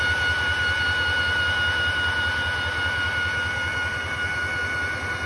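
A 20-cylinder EMD 645E7B two-stroke diesel engine running steadily at a constant speed, with a rapid low throb. The turbocharger gives a steady high whine over it.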